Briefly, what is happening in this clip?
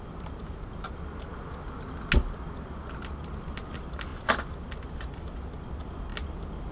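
Small metal parts of a compact emergency cooker being handled and set up on a counter: scattered light clicks and clinks.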